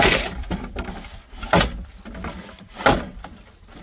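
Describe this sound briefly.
Bamboo being chopped and split with a blade.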